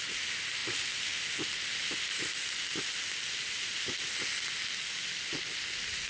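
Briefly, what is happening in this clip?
Tri-tip steak sizzling on a hot ribbed grill pan over a wood fire.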